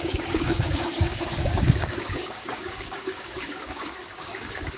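Water trickling and running, an uneven watery noise.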